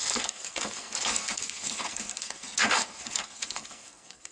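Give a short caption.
Plastic bin liner rustling and crinkling as a ferret rummages inside a wastebasket.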